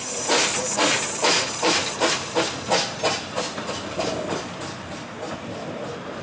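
Replica Baldwin 2-4-2 steam tank locomotive pulling away, its exhaust beating out sharp chuffs over a hiss of steam. The chuffs quicken from about two to three a second as it gathers speed, then fade as it draws away.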